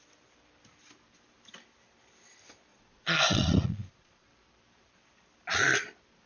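Two heavy breathy sighs close to the microphone: a longer one about three seconds in, then a shorter one near the end.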